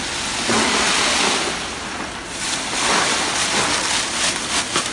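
Shelled peanuts poured out of a plastic bag onto a wide cloth-lined tray: a rushing, rattling hiss of kernels with the bag rustling, louder in two swells, and a few sharper clicks near the end.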